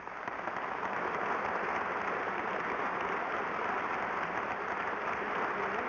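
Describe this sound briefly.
Lecture-hall audience applauding.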